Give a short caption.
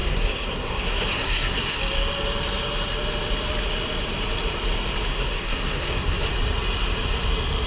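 2020 Sur-Ron electric motorbike riding slowly on a tarmac path: a thin electric-motor whine that rises and falls gently with speed, over tyre hiss and wind rumble on the bike-mounted camera's microphone.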